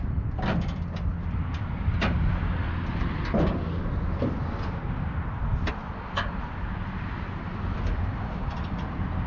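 Steel hood of a 1949 Ford being unlatched, lifted and propped open: a series of sharp metal clicks and clunks, the loudest about three seconds in, over a steady low rumble.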